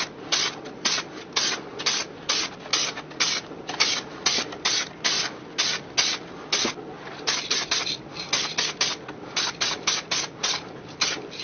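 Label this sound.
spray can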